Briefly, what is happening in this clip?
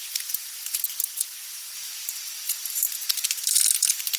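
Steel clamps, spanners and setup parts being handled on a metal shaper's table: irregular metallic clinks, scrapes and rattles.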